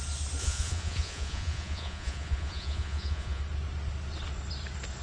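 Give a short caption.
Train running with a steady low rumble that pulses rhythmically.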